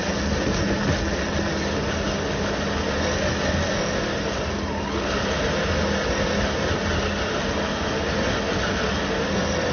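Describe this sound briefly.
Traxxas TRX-4 RC crawler's electric motor and geared drivetrain running steadily as the truck drives along a dirt and leaf-litter trail.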